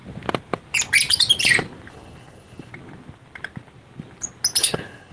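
Masked lovebird giving quick flurries of high, sharp chirps: one about a second in and a shorter one around the five-second mark, with a few single chirps between.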